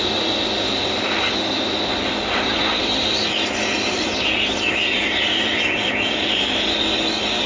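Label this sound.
machine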